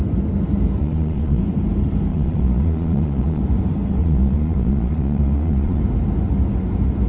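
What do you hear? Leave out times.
Steady low rumble of an airliner taxiing, heard from inside the cabin, with a constant engine hum over it.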